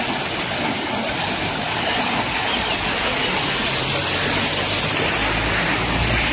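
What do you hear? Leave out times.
Steady rushing hiss of water.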